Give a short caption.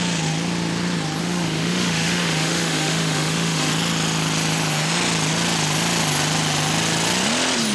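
International 5088 limited pro stock pulling tractor's turbocharged diesel engine running flat out under load while dragging the sled.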